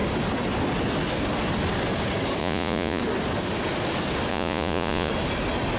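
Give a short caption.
A Norfolk Southern manifest freight train passing.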